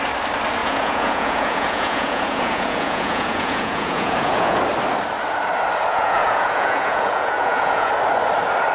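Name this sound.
steam train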